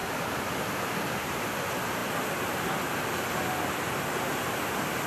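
Steady, even rush of the Düden waterfall pouring into its pool.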